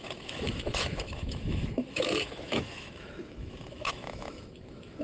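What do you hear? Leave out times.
Scattered short knocks and thumps as a freshly landed blue catfish is handled aboard a fishing boat.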